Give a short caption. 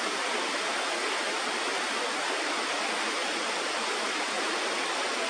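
Steady rush of water pouring over a river weir, at its loudest with the river swollen after a typhoon.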